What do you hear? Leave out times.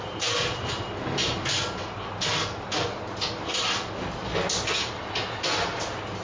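Irregular metal clanks, clinks and rattles as the frame and shelves of an iron tattoo trolley are handled and fitted together.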